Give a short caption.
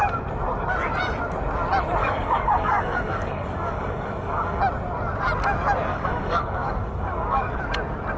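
A flock of geese honking continuously, many short calls overlapping one another.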